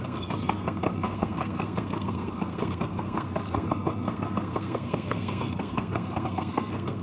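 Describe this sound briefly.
Boat engine idling steadily, its note drifting slightly up and down, with a few knocks along the way.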